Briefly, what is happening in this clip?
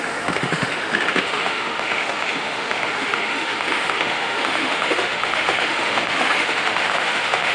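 Model train of LNER teak coaches and a dynamometer car, hauled by a W1 'Hush Hush' locomotive model, running along the layout track: a rapid, dense clicking of wheels on rail.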